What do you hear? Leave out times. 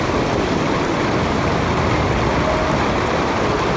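Sea waves breaking and washing up a pebble shore: a steady, fairly loud rushing noise.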